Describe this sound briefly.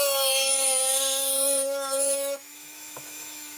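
Dremel rotary tool on a flexible shaft, its small cutting disc trimming thin black plastic.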